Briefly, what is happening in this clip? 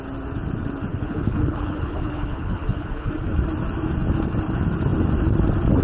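Wind buffeting the microphone of a camera on a moving bicycle.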